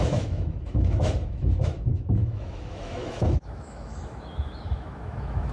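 Heavy square timber beams being slid and dropped onto a box lorry's load floor: a run of heavy wooden knocks and scrapes that stops about three and a half seconds in, followed by a quieter steady background noise.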